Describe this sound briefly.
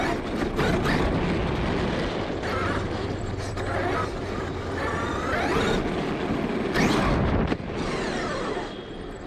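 Onboard sound of a Traxxas E-Revo 2.0 electric RC monster truck running fast over city pavement. The motor and gears whine, rising and falling in pitch as it speeds up and slows down, over tyre rumble and frequent rattling clicks.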